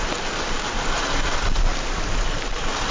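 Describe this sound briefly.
Electric motor of an RC rock crawler whining, its pitch rising and falling with the throttle as the truck climbs wet rock.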